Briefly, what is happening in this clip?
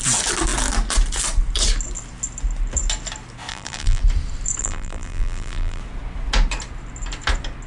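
Steel and plastic PC case being handled: scattered light metallic clicks and clinks, with a few short scraping rustles.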